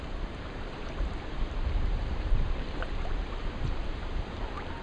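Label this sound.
river water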